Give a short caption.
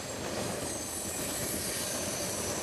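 CSX freight train's cars rolling past close by: a loud, steady rumble of wheels on rail, with high, wavering wheel squeals coming and going.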